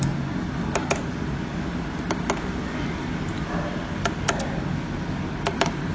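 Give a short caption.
Buttons on a ZKTeco SC103 access control terminal's keypad being pressed, a series of short clicks, often in quick pairs, over a low steady hum.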